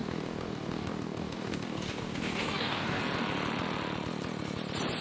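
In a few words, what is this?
chainsaw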